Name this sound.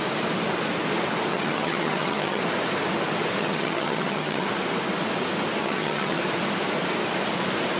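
flowing water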